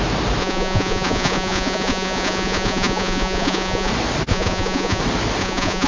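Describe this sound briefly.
Water gushing through a canal lock gate and falling into the lock chamber: a steady, even rush.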